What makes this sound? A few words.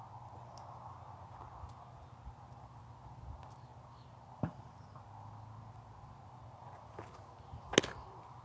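baseball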